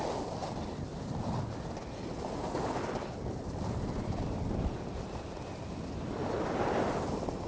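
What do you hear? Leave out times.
Wind rushing over the microphone of a moving action camera on a ski run, mixed with the hiss and scrape of edges sliding over packed snow, swelling and easing several times through the turns.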